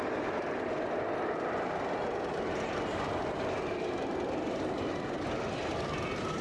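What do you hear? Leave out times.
A wooden roller coaster train running along its track: a loud, steady rumble.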